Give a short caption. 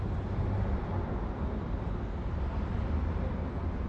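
Steady street traffic rumble.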